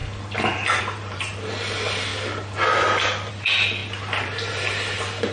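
Close-up eating sounds: wet smacking and squelching of hand-eaten banku and slimy okra stew, with short sharp smacks, the loudest about three and a half seconds in. Sniffing and heavy breathing from a man eating very peppery food, over a faint steady low hum.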